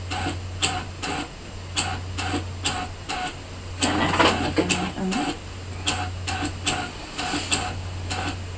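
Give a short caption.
Brother ScanNCut DX SDX1200 cutting machine working through a drawing job with a foiling tool. Its motors make short whirring strokes and steady clicking as the tool carriage and mat move.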